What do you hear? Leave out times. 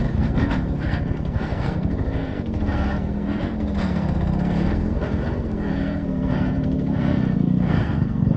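Off-road motorcycle engine pulling at low speed over rough ground.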